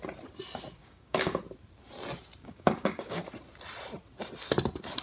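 Plastic toys being handled: scattered light clicks, knocks and rustles as a hand moves toy figures and a plastic toy plane, with a few sharper knocks.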